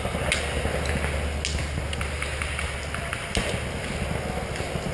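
Airsoft guns firing single shots: three faint, sharp snaps a second or two apart, with a few fainter ticks between them, over a low rumble that fades about three seconds in.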